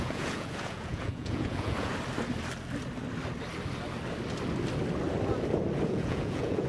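Wind buffeting the microphone aboard a motor tour boat under way, over a low steady engine drone and the rush of water along the hull; the wind grows a little stronger about five seconds in.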